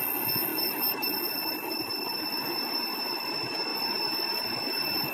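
Arduino earthquake detector's piezo buzzer sounding one steady high-pitched tone. It is the alarm signalling that the accelerometer has registered shaking as an earthquake.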